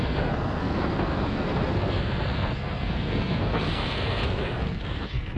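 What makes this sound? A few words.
wind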